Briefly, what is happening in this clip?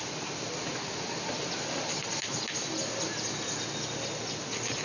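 Kitchen knife slicing a lime into rounds.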